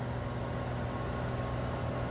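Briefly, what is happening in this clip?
Single-engine Cessna's piston engine and propeller droning steadily, heard from inside the cabin in flight.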